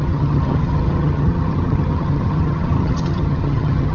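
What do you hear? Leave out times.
Steady rumble of a moving vehicle, with a faint steady hum above it.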